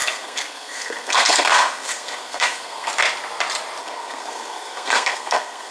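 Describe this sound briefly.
LEGO bricks clattering inside a plastic LEGO sorting head as it is rocked and shaken to settle the pieces through its sieve trays: scattered sharp clicks and short rattles with brief pauses between.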